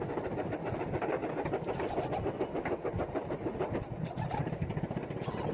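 Handheld electric drill running in short spells as it drives screws down through a wooden strip into particle board, over a steady mechanical background noise.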